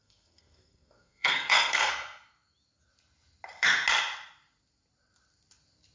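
Hard-boiled eggs knocked against a ceramic bowl to crack the shell: two quick groups of about three sharp taps, each with a brief ring from the bowl.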